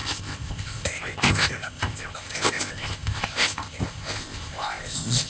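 A steady low drone with scattered knocks and clicks, the sharpest about one and a half seconds in, and a short rising tone near the end.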